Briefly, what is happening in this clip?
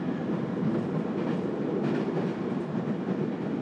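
Inside the cabin of a JR Kyushu 815 series electric train under way: a steady rumble of wheels on rail, with a few sharp clicks from the track scattered through it.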